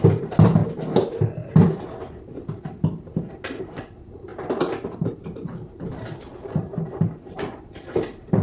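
Irregular clicks and knocks, two louder knocks about a second and a half and one and a half seconds in.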